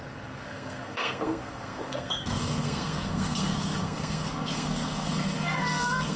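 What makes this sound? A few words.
cat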